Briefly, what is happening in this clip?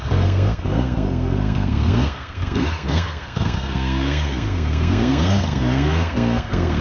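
Enduro dirt-bike engine revving hard in repeated bursts while climbing a steep, rocky slope.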